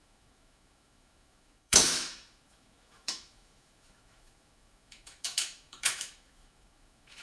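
Weihrauch HW97 spring-piston air rifle fired once with its moderator fitted: a single sharp crack with a short decay about one and a half seconds in. A few sharper, quieter metallic clicks follow as the rifle is cocked and reloaded.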